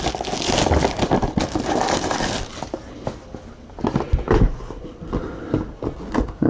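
Plastic wrapping on a trading-card box crinkling as the box is handled and opened, for about three seconds, then a few light clicks and taps as the box and its contents are handled.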